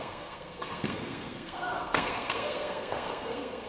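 Badminton rackets hitting a shuttlecock in a fast doubles rally: a handful of sharp smacks, the loudest a little past halfway.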